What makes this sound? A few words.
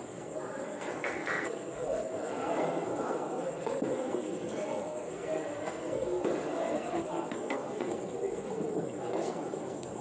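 tennis ball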